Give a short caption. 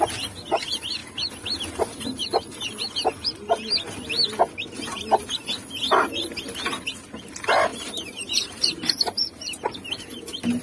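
Newly hatched chicks peeping constantly in short, high chirps.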